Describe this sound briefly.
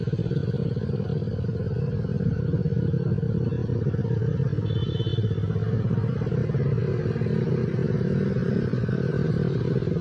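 Motor scooter engine running steadily while riding along, with road and wind noise.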